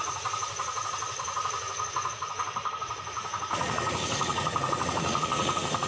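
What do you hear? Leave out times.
A motor-driven machine running steadily: a continuous drone with a fixed high whine.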